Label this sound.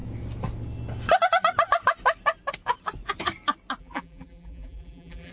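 laughter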